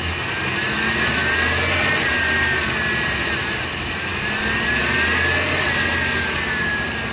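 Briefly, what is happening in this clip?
Pickup truck engine running with the accelerator held down while aerosol cleaner is sprayed into the throttle body.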